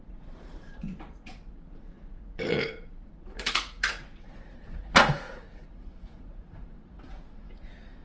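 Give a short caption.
A man burping loudly after gulping a carbonated cola.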